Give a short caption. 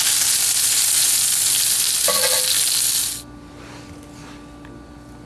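Bacon sizzling as it fries on a stovetop griddle.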